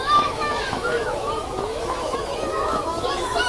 The Sart school, children are playing all around.
Court-St.-Étienne, Belgium, 11 September, 10:45